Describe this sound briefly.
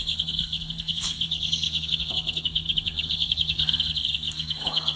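High-pitched, rapidly pulsing trill of calling animals that goes on without a break.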